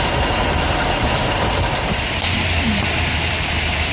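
Pot of water at a rolling boil on a portable gas stove, a steady hiss with a low rumble. One sharp tap sounds about two and a half seconds in.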